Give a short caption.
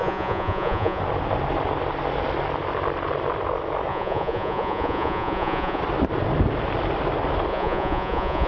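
Several AH-64 Apache attack helicopters flying low, their rotors and engines making a steady, dense beating noise.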